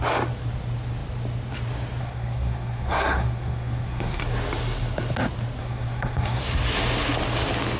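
Soft breaths near the start and about three seconds in, then a couple of small clicks and a soft rustle of bedding as the duvet is shifted, over a faint steady low hum.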